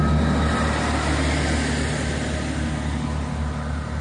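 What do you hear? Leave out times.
Networker Turbo diesel multiple unit passing through the station. Its diesel engines give a steady low hum that grows louder as it nears.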